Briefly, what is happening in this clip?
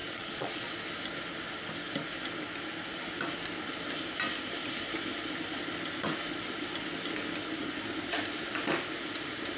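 Chicken pieces sizzling in a pot with a steady hiss.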